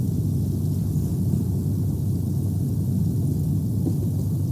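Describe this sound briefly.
A bald eagle calling.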